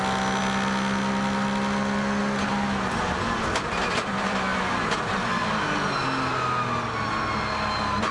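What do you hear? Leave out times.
Porsche 997 GT3 Cup's flat-six engine, heard from inside the cockpit while racing.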